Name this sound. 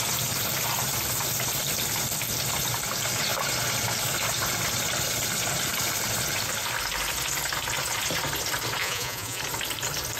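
frying food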